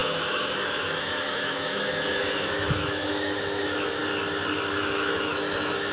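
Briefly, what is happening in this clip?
Bissell SpinWave spin mop's motor running steadily, a continuous whirring hum as its two pads spin against a hard floor.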